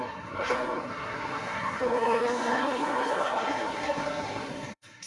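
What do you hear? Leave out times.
Freight locomotive air horns.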